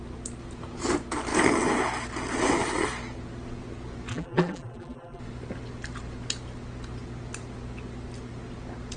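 A person eating noodles from instant tteokbokki with chopsticks: a loud slurp about a second in, lasting about two seconds, then chewing with small scattered clicks.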